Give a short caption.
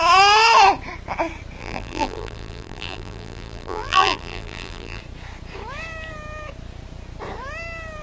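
A baby crying in several loud wails.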